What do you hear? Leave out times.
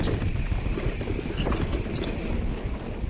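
Wind buffeting the microphone of a mountain bike on a fast downhill dirt-trail run, over the rattle and knocks of the bike on rough ground. A faint steady high tone runs underneath.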